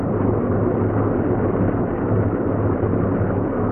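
Steady room tone: a low hum with an even hiss beneath it.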